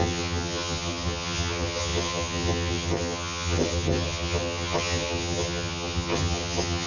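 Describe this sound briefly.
Chopped shrimp and diced potato frying in a metal pan, sizzling steadily, while a wooden spatula stirs them with scattered scrapes and light knocks against the pan.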